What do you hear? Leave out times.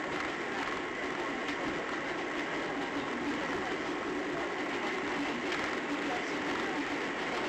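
Inside an R188 subway car running at speed on elevated track: loud, steady running noise of the train.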